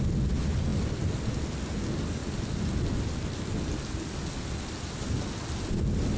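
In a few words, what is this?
thunderstorm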